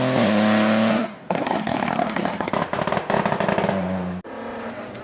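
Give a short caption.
Rally cars at full throttle on a tarmac stage, one after another. Each engine climbs in pitch through the gears and drops at every upshift as the car rushes past. There are three loud passes, and the sound cuts off abruptly between them.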